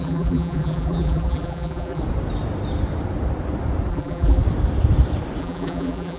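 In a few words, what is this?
bird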